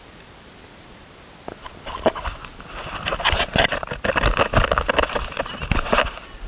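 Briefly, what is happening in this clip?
Handling noise on the camera as it is picked up and moved.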